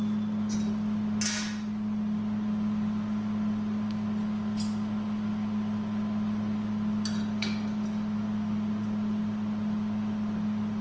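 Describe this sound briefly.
MIG welder switched on and humming steadily, its transformer and cooling fan running.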